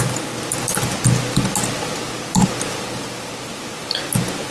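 Computer keyboard typing: irregular, scattered key clicks with pauses between them, the loudest about two and a half seconds in.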